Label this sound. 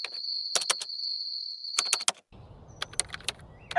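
rooster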